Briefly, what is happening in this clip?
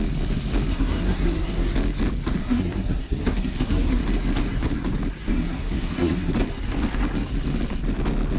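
Continuous low rumble of wind on the microphone and tyre noise from a mountain bike riding along a trail, with a few faint knocks from bumps.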